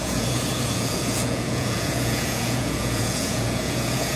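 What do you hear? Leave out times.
Steady hum and hiss of a hose-fed industrial steam iron setup as it presses wool suit trousers.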